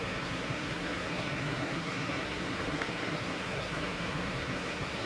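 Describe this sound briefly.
Steady mechanical hum and hiss.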